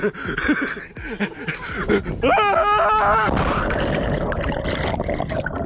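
A man's yell as he jumps off a boat, cut off about three seconds in by the splash of him hitting the lake water. It is followed by a steady muffled rush of water and bubbles as the GoPro he is holding goes under.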